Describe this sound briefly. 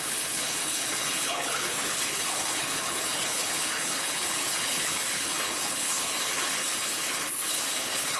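Popcorn production line machinery running: a steady, even mechanical noise of the popper and conveyors, with no pauses.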